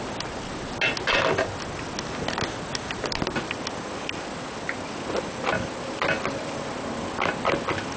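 Handling noise around a plastic air conditioner mesh filter: a dozen or so light clicks and taps at irregular intervals, some in quick little clusters, over a quiet background.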